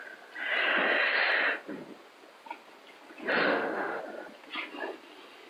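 A person breathing close to the microphone: two audible breaths, the first about half a second in and the second about three seconds in, with a couple of softer ones just after.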